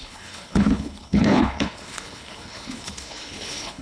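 Close-miked eating sounds as fingers pull apart a stuffed chicken roll, with two short, loud sounds about three quarters of a second and one and a half seconds in.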